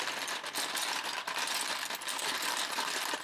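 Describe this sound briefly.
Plastic felt-tip markers clattering against each other and a plastic tub as hands rummage through them: a dense, quick run of small clicks and knocks.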